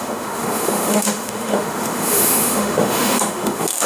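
Scattered clicks and small metallic knocks from a wrench and a steel hood-strut bracket as a 10 mm bolt on the underside of a car hood is tightened by hand. The knocks come at irregular moments, the loudest cluster near the end.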